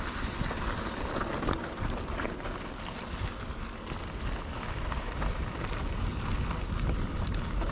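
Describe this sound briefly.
Mountain bike riding over a dirt trail: a steady rumble of tyres on rough ground with constant small rattles and clicks from the bike, and wind on the microphone.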